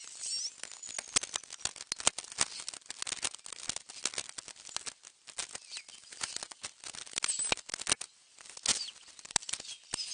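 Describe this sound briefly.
Sped-up time-lapse workshop sound of a dirt bike being taken apart, the fuel tank coming off: a dense run of quick clicks and clatters from tools and parts, with a few brief high chirps where sounds are fast-forwarded.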